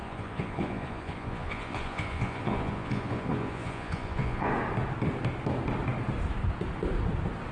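Moulding sand being packed by hand into a metal moulding flask: irregular soft taps and pats from palms and fingers pressing the sand down, a few with a brief ring.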